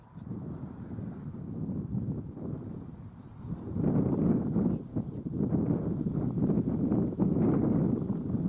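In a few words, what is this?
wind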